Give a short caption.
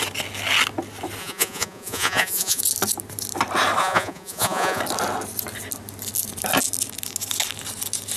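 Foil-lined paper gum wrapper crinkling and crackling in the fingers as it is handled and creased into folds.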